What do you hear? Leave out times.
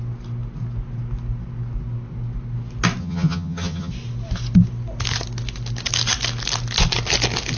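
A foil trading-card pack wrapper being torn open and crinkled by hand.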